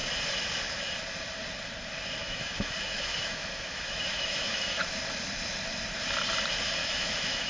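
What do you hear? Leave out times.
Steady rush of flight airflow over an action camera on a paraglider, heard muffled through the camera housing.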